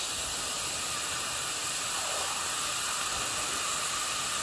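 Steady, soft hiss from a pot of frozen creamed spinach heating on the stove, with a light tap right at the start.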